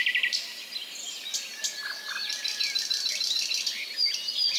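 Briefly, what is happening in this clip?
Birds chirping and singing together: many short chirps and whistled notes.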